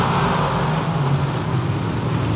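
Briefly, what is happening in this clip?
A pack of dirt-track stock cars racing on the oval, engines running hard.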